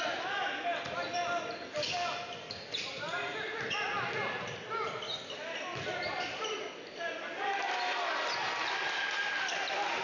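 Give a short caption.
A basketball bouncing on a hardwood gym floor, with sharp knocks scattered through, over a continuous mix of crowd and player voices that echo in a large gymnasium.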